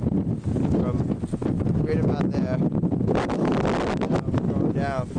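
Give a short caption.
Strong wind blowing across the camcorder's microphone, a loud, dense rushing.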